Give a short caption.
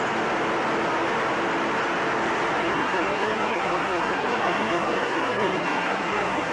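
Steady, loud noise hiss with a constant low hum underneath, and indistinct voices in the background.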